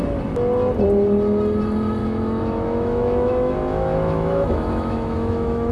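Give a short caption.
Lamborghini supercar engine heard from on board during a hot lap.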